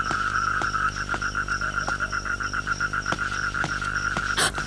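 Night chorus of frogs and insects, a steady fast-pulsing trill, with soft clicks about twice a second and a louder knock near the end.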